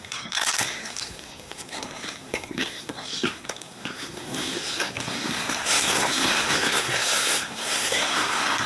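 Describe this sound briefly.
Crunchy bites and chewing of a Jack in the Box taco, with its deep-fried hard shell cracking in short snaps.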